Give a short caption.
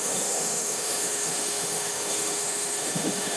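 Electric mobile band sawmill's band saw blade cutting lengthwise through a log: a steady rasping hiss of the blade in the wood over the hum of the machine.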